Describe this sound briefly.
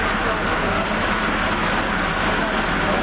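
A fire engine's engine running steadily, a constant drone, with several people talking indistinctly over it.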